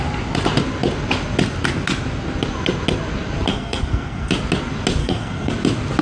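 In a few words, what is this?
plastic cup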